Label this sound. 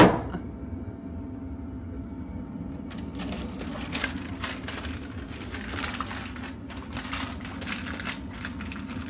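furnace blower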